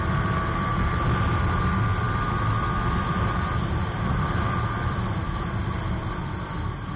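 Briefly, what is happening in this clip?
Yamaha R15 v3's 155 cc single-cylinder engine running hard at road speed under heavy wind rush on the microphone, its pitch rising gently as it accelerates.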